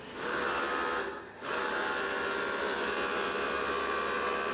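Several small bristlebots (brush robots) buzzing over a tiled floor, their vibration motors making a steady many-toned buzz that drops away briefly about one and a half seconds in.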